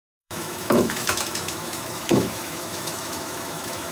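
Steady rush of water in a filled bathtub, starting about half a second in, broken by two loud splashes about a second and a half apart as bath bombs plop into the water.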